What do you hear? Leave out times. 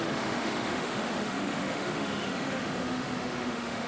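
Diesel engine of a truck-mounted crane running steadily, with a faint high whine in the background.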